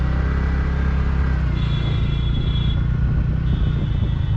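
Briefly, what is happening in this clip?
Heavy city traffic heard from a moving scooter: a steady low rumble.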